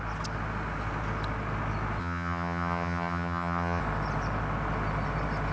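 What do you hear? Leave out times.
A steady motor-like hum and rumble that slowly grows louder.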